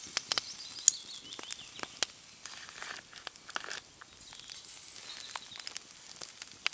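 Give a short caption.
Wood campfire crackling and popping under a grill of spare ribs, with irregular sharp pops over a low steady hiss.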